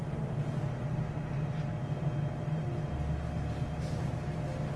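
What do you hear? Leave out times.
A steady low hum in a restaurant, with a few light clinks of tableware.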